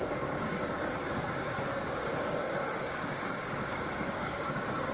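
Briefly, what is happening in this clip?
Freight train of hopper wagons rolling past at a level crossing, steel wheels running over the rails.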